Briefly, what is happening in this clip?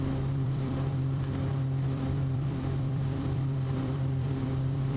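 Twin turboprop engines and propellers of a Beechcraft King Air B100, heard inside the cockpit on approach to land: a loud, steady low propeller drone with several even tones above it over a rushing noise, unchanging throughout.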